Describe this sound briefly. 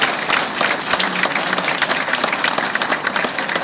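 Audience applauding: dense, steady clapping from many hands.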